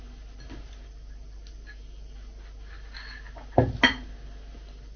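A spoon knocking against a bowl twice in quick succession about four seconds in, after a few faint spoon clicks.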